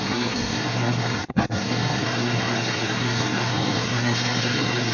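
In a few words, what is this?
bandsaw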